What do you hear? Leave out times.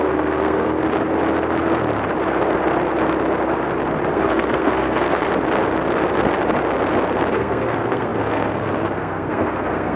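Suzuki SV650's V-twin engine running on the road, with wind rushing over the microphone.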